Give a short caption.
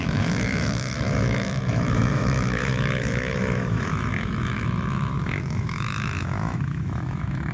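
Quad bike (ATV) engines running and revving.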